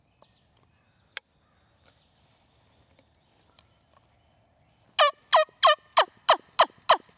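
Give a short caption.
Hen turkey yelps imitated on a hand-held, mouth-blown turkey call.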